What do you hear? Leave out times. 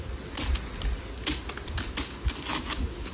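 Dry bamboo leaves and stalks crackling and snapping in scattered, irregular sharp cracks.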